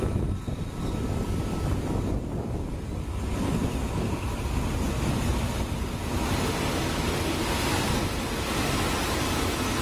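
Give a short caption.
Freight train rolling slowly, a steady rumble of wagons on the rails.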